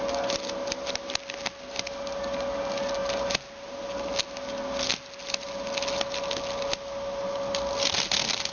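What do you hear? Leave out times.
Rabbit gnawing on a woven dried-grass hut: rapid, irregular dry crunching and crackling of the straw.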